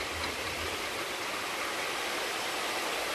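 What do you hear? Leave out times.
Steady rushing noise of a ride in an open cabin of a Doppelmayr cabriolet lift.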